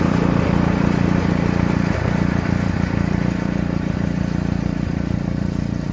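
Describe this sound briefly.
Steady engine drone from a pickup truck towing a running pull-behind mower through tall grass, fading steadily as it moves away.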